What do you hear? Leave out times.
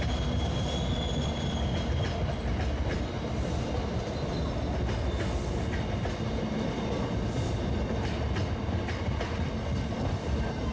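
An MBTA commuter train passing close by. A deep low rumble builds and peaks as the head end comes through.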